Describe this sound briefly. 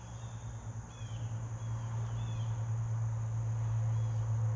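Late-summer insect chorus, a steady high buzz.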